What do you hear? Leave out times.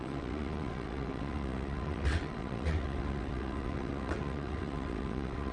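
Steady low hum and rumble of running machinery.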